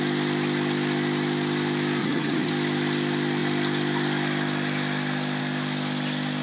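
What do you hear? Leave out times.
Air pump running with a steady hum, driving bubbles up through K1 plastic media in a moving-bed biofilter barrel, so the water bubbles and splashes constantly.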